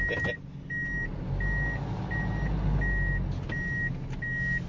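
Mitsubishi Fuso FG140 truck's backup alarm beeping steadily in reverse, about one and a half beeps a second, over the low running of its engine.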